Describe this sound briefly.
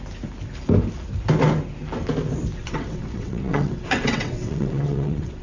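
Knocks and shuffling on a theatre stage.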